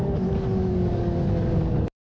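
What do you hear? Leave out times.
Kawasaki ZX-10R inline-four superbike with an aftermarket exhaust accelerating hard.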